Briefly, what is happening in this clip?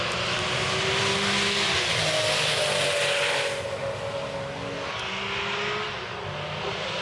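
1973 Porsche 911 RSR's 2.8-litre flat-six racing engine under hard acceleration, its pitch climbing again and again with short breaks at each gear change. It swells loud and fades several times as the car passes.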